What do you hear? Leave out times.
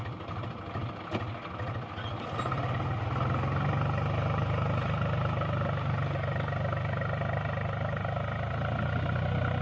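Swaraj 735 FE tractor's three-cylinder diesel engine working under load as it pulls a reversible plough.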